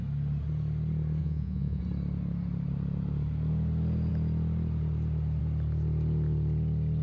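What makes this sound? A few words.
car exhaust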